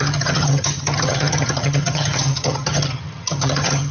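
Typing on a computer keyboard: a fast run of keystrokes, a brief pause about three seconds in, then a few more quick keys.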